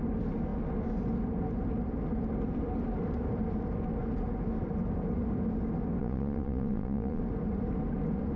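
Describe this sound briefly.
Wind rushing over a road cyclist's camera microphone at race speed: a loud, steady roar with a few faint steady tones running through it.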